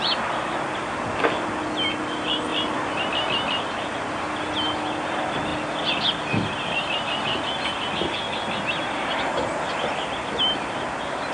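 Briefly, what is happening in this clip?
Birds chirping and calling, many short scattered calls over a steady background hiss.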